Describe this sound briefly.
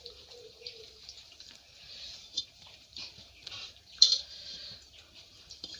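Eating by hand: fingers squishing rice and curry on steel plates, with wet mouth clicks and chewing throughout.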